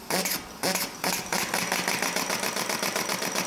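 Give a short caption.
Model John Deere-style two-cylinder four-stroke engine running on compressed air. A faint hiss comes first.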